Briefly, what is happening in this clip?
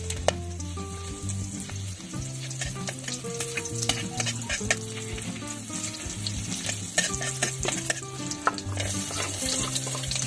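Garlic, shallots and chilies sizzling in hot pork lard in a wok, stirred with a spatula that clicks and scrapes against the pan.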